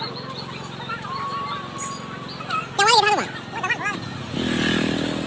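People's voices talking and calling out, with one louder call about three seconds in, over a steady low engine hum. A louder rushing noise comes in near the end.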